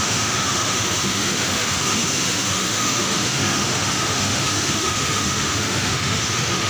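Engine-driven corn milling machine running steadily: a constant loud mechanical din with a steady high whine through it.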